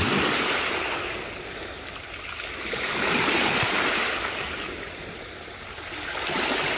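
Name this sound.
sea waves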